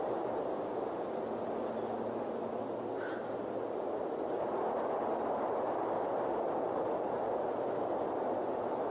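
Steady rushing outdoor background noise, with a faint, short, high chirp every two to three seconds.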